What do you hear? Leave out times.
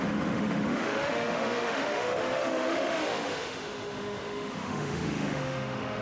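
Drag-racing cars launching hard from the line, engine pitch rising again and again as they pull through the gears. Several runs follow one another, each starting and stopping abruptly.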